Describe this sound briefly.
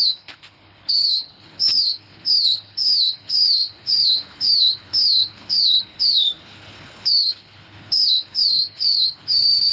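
A person whistling sharply to a flying flock of pigeons.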